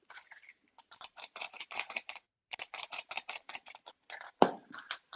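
Spatula stirring and scraping around a stainless steel mixing bowl of chopped tomatoes, in quick, short strokes several times a second with a brief pause partway through.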